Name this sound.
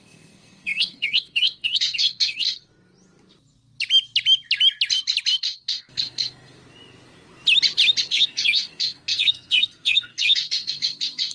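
songbird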